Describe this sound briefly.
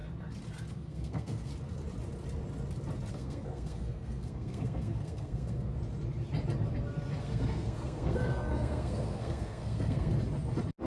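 Interior of a JR West 289 series electric train: a steady low running rumble.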